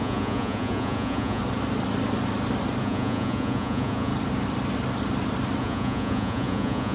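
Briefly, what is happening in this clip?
The engine of the Tuula II, a wooden water bus, running steadily with an even low hum, heard from its deck.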